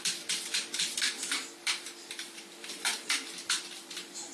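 A cat's paw and claws tapping and scrabbling at the lid and top of a round aquarium: an irregular run of sharp clicks, a few a second, over a steady low hum.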